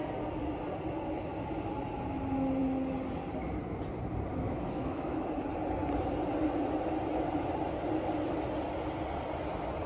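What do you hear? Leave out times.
Cabin noise inside a Kawasaki–CRRC Sifang CT251 metro train running through a tunnel: a steady rumble of wheels and running gear with faint motor tones that come and go at slightly different pitches.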